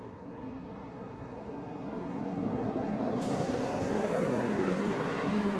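A vehicle passing by: a rumble and hiss that swells over the first few seconds and fades near the end, its engine tone dropping slightly as it goes.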